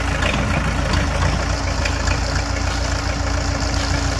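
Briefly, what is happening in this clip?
Case 580C backhoe's freshly rebuilt 207D four-cylinder diesel engine running steadily at idle. A few short clunks stand out over the engine at intervals.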